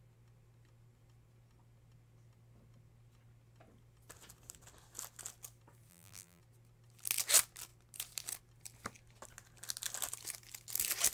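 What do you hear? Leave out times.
Trading-card packs being handled and torn open.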